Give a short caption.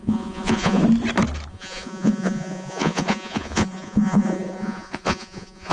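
Skateboard wheels rolling on concrete, broken again and again by sharp clacks of the board popping and landing.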